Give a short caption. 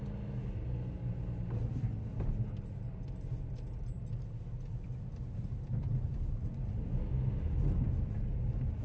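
Car engine and road noise heard from inside the cabin while driving, a steady low hum.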